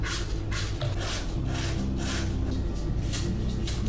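Small knife cutting a peeled apple held in the hand into small pieces: short crisp cuts about twice a second, over a steady low hum.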